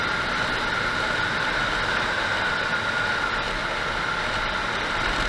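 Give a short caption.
Motor scooter engine running under way.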